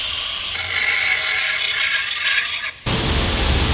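Angle grinder cutting through a power steering line on a steering rack: a harsh grinding hiss that grows rougher about a second in. It stops abruptly about three seconds in, giving way to a low rumbling noise.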